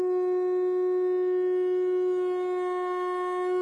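One long note blown on a horn-like wind instrument, held steady at a single pitch.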